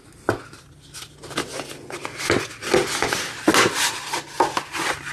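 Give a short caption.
Plastic MRE packaging.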